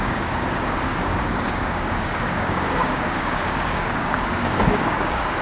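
Dump truck's diesel engine running steadily at a distance, under a steady outdoor hiss, with one short knock about four and a half seconds in.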